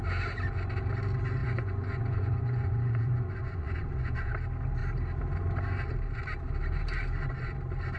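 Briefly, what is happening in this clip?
Side-by-side UTV engine running at shifting revs as the machine drives a bumpy dirt trail, heard from inside its open cab, with frequent knocks and rattles from the body.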